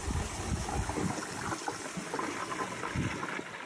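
Kohler Kingston flushometer toilet flushing: water rushing through the bowl with low gurgling as a rag load goes down the drain in one flush. The gurgling thins out about halfway through and the rush slowly fades as the bowl refills.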